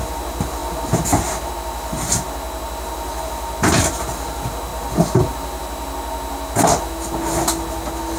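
A few scattered knocks and thumps of objects being handled, the loudest and sharpest about six and a half seconds in, over a faint steady hum.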